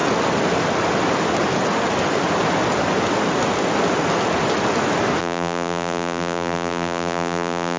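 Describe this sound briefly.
Steady rain falling, an even, unbroken hiss with no thunder.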